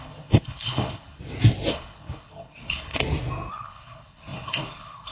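Scattered light knocks and clicks of food and kitchenware being handled, the sharpest just under half a second in.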